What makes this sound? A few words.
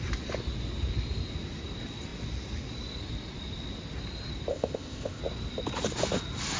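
plastic bag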